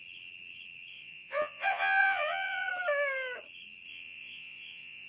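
A rooster crowing once, starting about one and a half seconds in: two short opening notes, then a long drawn-out call that falls in pitch at the end. A steady high-pitched whine runs underneath throughout.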